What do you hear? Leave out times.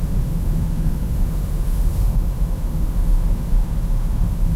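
Mazda Demio XD's 1.5-litre diesel engine and road noise heard inside the moving car's cabin as a steady low rumble, easing off briefly a few times.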